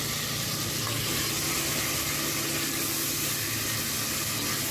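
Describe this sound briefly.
Chopped tomatoes sizzling in hot oil with crushed garlic, onion, green chilli and ginger in a pressure cooker, stirred with a steel ladle that clicks against the pot now and then.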